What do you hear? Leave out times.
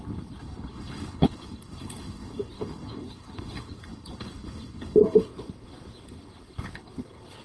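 A metal cooking pot is handled and set down on a clay wood stove.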